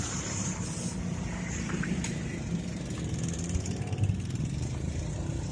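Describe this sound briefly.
A low, steady engine rumble, like motor traffic, with a few short knocks.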